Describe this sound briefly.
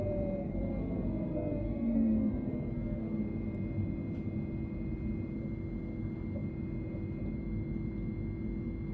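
Interior running noise of an electric tram: a steady low rumble and hum from the car on the rails.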